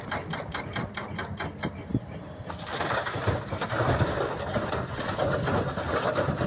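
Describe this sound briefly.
Doosan DX340LCV excavator's diesel engine running under load as the bucket digs into a pile of broken rock and dumps it into a dump truck's steel bed.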